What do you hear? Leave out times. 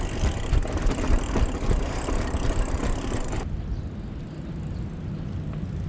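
Mountain bike riding over a dirt singletrack: tyres rolling and the bike rattling over bumps, with the freewheel ticking.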